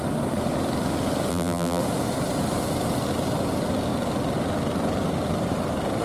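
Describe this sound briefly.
Heavy engines of wooden fishing boats running hard as they drive out through the surf, a steady low drone.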